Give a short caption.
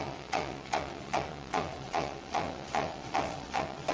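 Crinkle paper shredder machine running.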